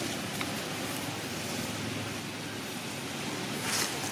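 Steady outdoor background noise, a low rumble with a brief hiss near the end.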